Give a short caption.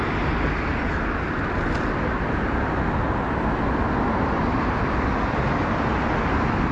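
Steady traffic noise from cars driving along a multi-lane city road, heard from a bicycle riding in the kerb lane, with the low hum of passing engines swelling and fading.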